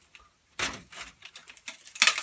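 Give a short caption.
Irregular scraping, clicking and light metallic rattling as old wall lining and a thin sheet of tin are prised and pulled off an old timber beam by hand and with a hand tool. The sounds come in short clusters with quieter gaps between them.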